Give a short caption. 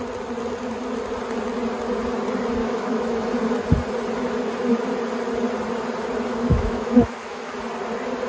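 A swarm of honeybees buzzing: a steady, even hum that grows louder as the microphone moves in close to the bees.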